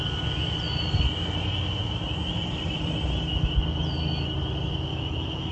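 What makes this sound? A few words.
RC airplane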